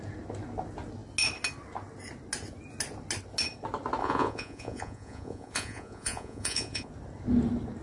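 Metal spoon and small dishes clinking and tapping against a ceramic bowl as dry spices are tipped in. Sharp clinks come in two clusters, about one and a half to three and a half seconds in and again around five and a half to six and a half seconds in, with a brief scrape between them.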